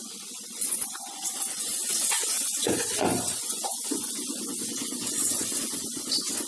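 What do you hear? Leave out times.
Sweet wheat-flour appam batter deep-frying in hot oil in a kadai.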